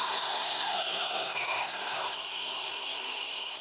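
An 18 V cordless drill driver running flat out against a torque-test brake: its motor whine falls steadily in pitch as the load builds, drops faster and breaks off about two seconds in as the drill stalls at its peak torque, leaving a quieter steady noise. The drill is struggling under the load.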